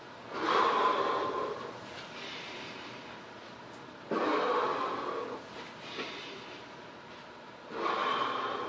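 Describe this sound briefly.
A man breathing deeply and forcefully in time with a repeated stretch.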